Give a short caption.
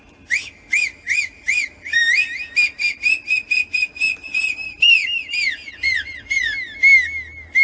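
A trending dog-reaction sound played from a phone speaker: rapid high whistle-like chirps, trills and sliding notes.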